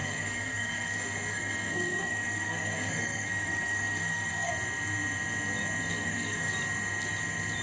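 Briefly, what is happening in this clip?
Steady electrical hum with a high whine, many held tones that do not change.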